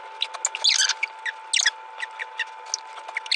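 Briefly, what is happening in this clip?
Felt-tip marker squeaking and scratching across paper in many quick, short strokes as the footage is sped up, over a faint steady high hum.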